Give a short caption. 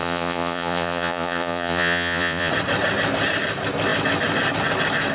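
Drill-driven tubing notcher with a 1-inch bimetal hole saw.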